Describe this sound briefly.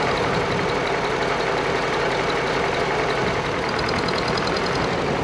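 Farmall Super C tractor's four-cylinder gasoline engine running steadily under load as it drags loosened dirt.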